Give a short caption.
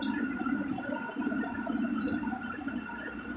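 Eating rice by hand: soft, wet, squishy sounds of fingers mixing rice on a plate and of chewing, with a few short sharp clicks, over a steady low hum.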